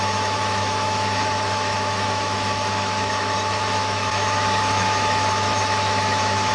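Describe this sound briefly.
Metal lathe running at speed: a steady motor and drive hum with a constant high whine.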